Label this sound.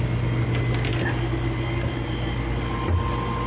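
machine hum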